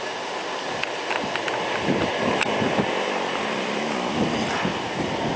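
Airbus A330-300 airliner taxiing past at a distance: steady jet engine noise, with wind buffeting the microphone in gusts and a few sharp clicks.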